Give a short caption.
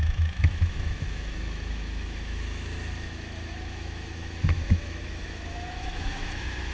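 Rental go-kart engines running, heard from onboard a kart; its engine rises in pitch in repeated sweeps as it accelerates.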